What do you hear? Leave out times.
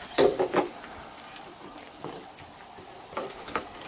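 Raccoons feeding on a wooden deck: scattered small clicks and knocks from chewing and from paws and food on the boards, over a faint hiss.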